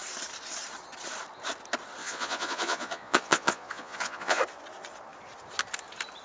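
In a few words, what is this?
sieve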